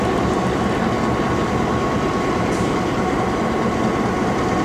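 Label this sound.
diesel locomotive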